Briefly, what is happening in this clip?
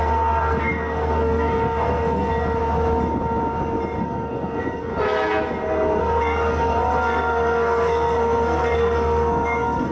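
Norfolk Southern EMD SD40-2 diesel locomotive's multi-note air horn, held in long steady blasts as the train approaches.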